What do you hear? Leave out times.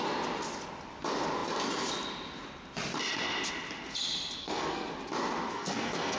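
Tennis rally: a tennis ball struck by rackets and bouncing on the court, a string of sharp irregular pops, each echoing in the indoor hall.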